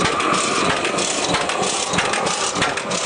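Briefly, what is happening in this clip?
1905 Reid 15-horsepower two-cycle hot-tube oilfield engine running steadily, its exhaust beats coming in an even rhythm.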